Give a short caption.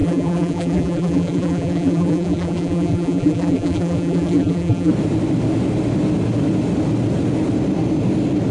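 Steady cabin noise of a Boeing 777-200 airliner in flight: an even, unbroken drone of engines and rushing air heard from inside the cabin, with a low hum that holds one pitch.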